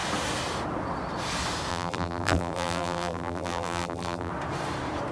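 Fingers rubbing and sliding a soap-wetted vinyl decal over a painted motorcycle fuel tank, in several soft strokes, with one sharp click about two and a half seconds in.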